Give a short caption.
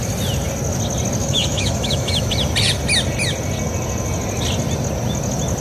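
Ringneck parakeets calling in flight.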